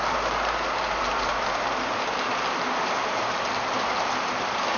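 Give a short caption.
Model trains running along the layout's track, heard close.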